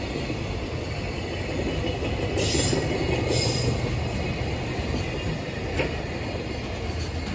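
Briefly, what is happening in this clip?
Container wagons of a long JR Freight train rolling past at speed, their wheels clacking over the rail joints in a steady rumble.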